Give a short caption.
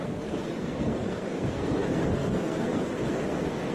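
Sea waves washing and breaking against concrete breakwater blocks.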